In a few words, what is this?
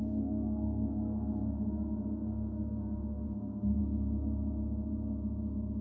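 gong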